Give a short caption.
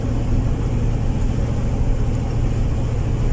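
Car driving at road speed: a steady engine hum under even tyre and road noise.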